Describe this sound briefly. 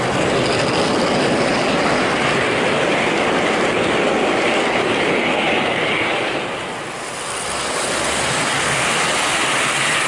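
American Flyer S gauge model passenger train running on its track.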